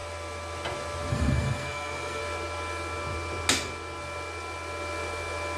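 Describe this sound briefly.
Parkside PIFDS 120 A1 inverter flux-cored wire welder switched on and running, its cooling fan giving a steady hum and whine.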